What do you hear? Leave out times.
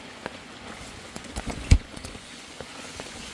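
Rain pattering on a wet tent.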